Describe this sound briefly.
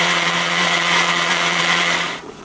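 Countertop blender running steadily as it grinds whole mustard seeds in liquid to break them up for mustard.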